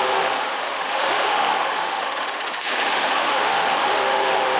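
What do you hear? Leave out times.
Toro Recycler 22-inch mower's small single-cylinder four-stroke engine running.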